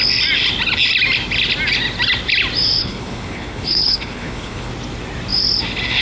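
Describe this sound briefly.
Birds calling.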